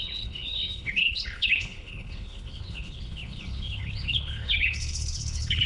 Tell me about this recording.
Recorded in a forest near small valley. Recorded with ZOOM H5 and LOM Uši Pro, Olson Wing array. Best with headphones.